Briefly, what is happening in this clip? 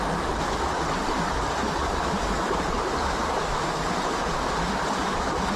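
Small creek flowing steadily, an even rush of running water.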